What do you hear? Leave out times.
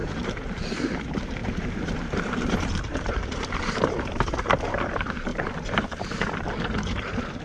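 Mountain bike ridden over a dirt trail: steady tyre and wind noise with frequent clicks and rattles from the bike.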